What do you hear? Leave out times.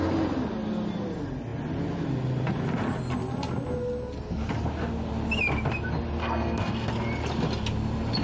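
Lodal EVO garbage truck's engine running.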